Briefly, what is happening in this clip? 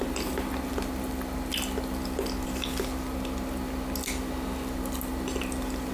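Close-up eating sounds of a ripe banana being peeled and chewed, with wet mouth clicks and smacks scattered throughout. Under them runs the steady hum of an air conditioner, which is a bit loud.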